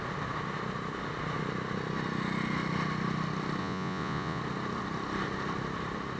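Motorbike ride in town traffic: a scooter engine runs under steady road and wind noise. It grows louder for a second or two about two seconds in.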